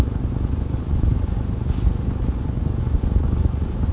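Steady low rumble of background noise with no speech.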